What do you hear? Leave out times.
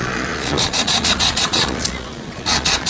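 Sharpie felt-tip marker being rubbed back and forth on paper to colour in.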